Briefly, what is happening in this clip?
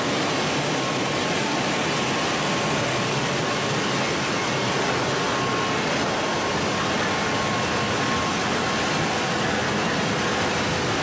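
Multi-head automatic granite polishing machine running: a steady rush of water spraying and streaming over the slabs and belt, mixed with the even drone of the machine.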